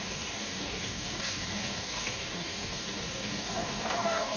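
Steady hum and hiss of a jar filling line's machinery running, with a couple of faint clicks.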